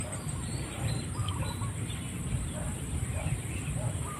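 Outdoor rural ambience: a steady high insect drone with scattered short bird chirps, over a continuous low rumble.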